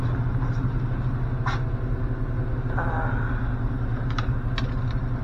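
Car engine idling with a steady low hum, with a few sharp clicks and knocks on top.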